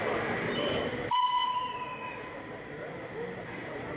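Steam whistle of the narrow-gauge steam locomotive 'Plettenberg' giving one short blast of about a second, starting abruptly, over a steady hiss of steam.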